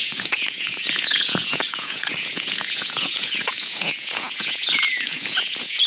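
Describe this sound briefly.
A dense chorus of small songbirds chirping and twittering without a break, over a light crackle of small clicks.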